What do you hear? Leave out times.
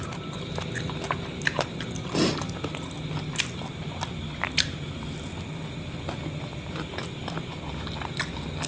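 Close-up chewing and biting of a kebab wrap, with many small wet clicks and crunches from the mouth at irregular moments over a steady low hum.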